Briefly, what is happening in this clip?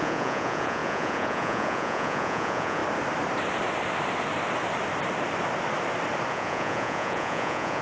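River water rushing over rocks in rapids, a steady, even rush with no break.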